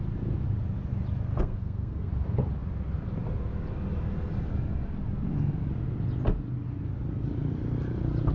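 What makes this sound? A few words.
road traffic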